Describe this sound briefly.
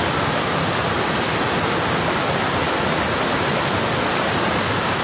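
Small two-tiered waterfall in a rocky mountain stream: a steady, even rush of water pouring over the ledges.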